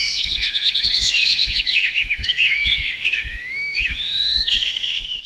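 Several birds chirping and singing at once, with quick chirps, whistled notes and short rising and falling calls overlapping, over soft low thumps. The birdsong cuts off abruptly just before the end.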